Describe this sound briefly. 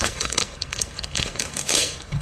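Comic books being handled at a desk: a run of crackles and rustles.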